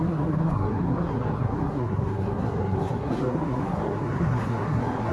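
An engine running steadily at an unchanging low pitch, with street noise around it.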